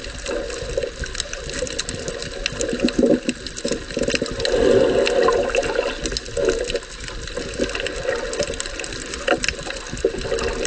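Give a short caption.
Muffled underwater sound heard by a camera just below the sea surface: water sloshing around it, with many faint clicks and crackles and a few louder surges.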